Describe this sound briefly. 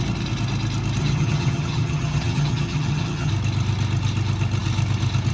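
Engines of dredging machinery running steadily: a continuous low diesel-like drone from the pontoon suction dredge's pump engine and the excavator working beside it. The drone eases and swells slightly a couple of times.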